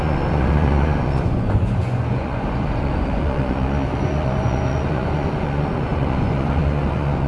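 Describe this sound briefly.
Heavy trucks climbing the mountain road pass close by an open truck-cab window.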